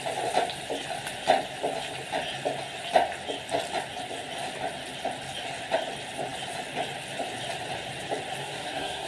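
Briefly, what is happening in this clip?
A wooden spatula stirs thick simmering kadhi in a steel pot, with irregular scrapes and taps against the pot.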